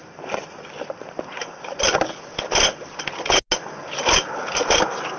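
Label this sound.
sewer camera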